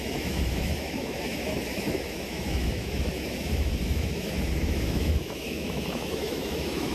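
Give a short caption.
Wind buffeting the microphone on the open deck of a moving ferry, in uneven gusts, over a steady rush of sea water.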